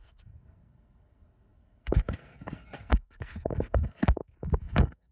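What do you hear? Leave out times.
Rubber stir stick scraping and knocking against the sides of a crock pot's ceramic insert while thick hot-process soap paste at the mashed-potato stage is stirred: a fast, irregular run of clacks and scrapes.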